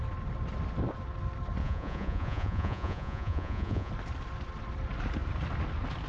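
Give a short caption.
Wind buffeting the microphone over the rattle of a mountain bike on a rough trail, with sharp knocks scattered throughout.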